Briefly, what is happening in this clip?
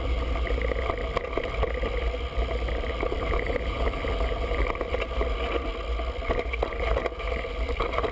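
Mountain bike riding dirt singletrack, picked up by a handlebar-mounted GoPro: a constant rumble of tyres and wind with many small knocks and rattles from the bike over rough ground.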